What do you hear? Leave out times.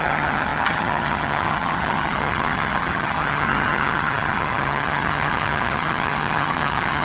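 Steady wash of distant city road traffic.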